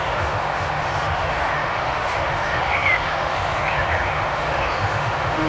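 Steady rushing of a river, with faint bird chirps scattered over it, most of them in the middle.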